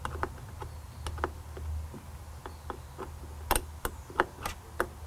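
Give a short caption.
Irregular sharp metallic clicks and taps of a wrench and a wire ring terminal working at a truck battery's terminal bolt, over a low steady hum.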